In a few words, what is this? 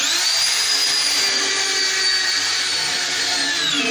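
electric drill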